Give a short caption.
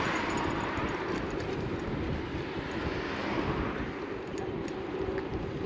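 Road traffic going by close at hand: several cars and a small truck pass one after another, their tyre and engine noise swelling and fading as each goes by, over a constant low rumble.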